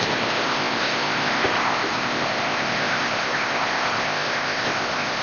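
Steady rushing of river rapids, an even hiss of moving water.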